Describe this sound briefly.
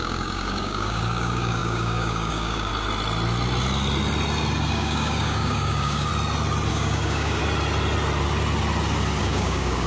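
Kubota M6040SU tractor's diesel engine running under load while driving a rotavator through flooded mud, its pitch dipping and rising a few times over a steady rush of noise.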